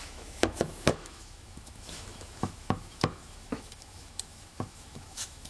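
A string of sharp clicks and knocks, the loudest two about half a second in, from hands and a hex key working on the metal action of an FX Wildcat air rifle as its brass bleed plug is taken out.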